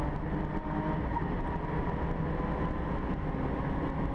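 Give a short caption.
Alfa Romeo 164 race car's engine at full effort on a circuit, heard from inside the cabin. Its pitch climbs and drops back several times as it revs up and comes off the throttle, over a steady low rumble.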